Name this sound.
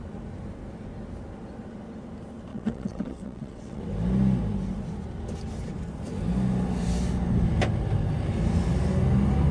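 car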